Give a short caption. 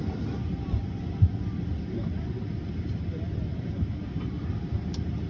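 Steady low vehicle rumble heard from inside a car's cabin.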